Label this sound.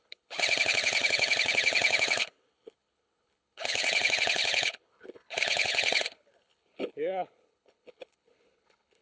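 airsoft gun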